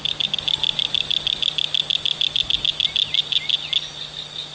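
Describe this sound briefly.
Frog calling.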